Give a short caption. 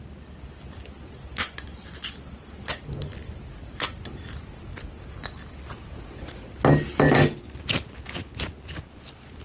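Glossy slime being poked, pressed and stretched by hand, giving sharp sticky clicks and pops.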